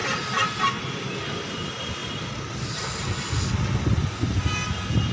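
Gusty storm-front wind buffeting the microphone: a steady rushing with stronger low rumbling gusts in the second half.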